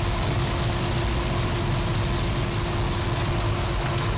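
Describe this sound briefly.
Bombardier snow coach running, heard from inside its cab: a loud, steady engine rumble with a steady hum over it.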